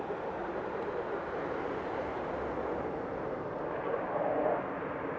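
Distant jet engine noise from a four-ship formation of fighter jets flying overhead, a steady rushing roar that swells slightly about two-thirds of the way through.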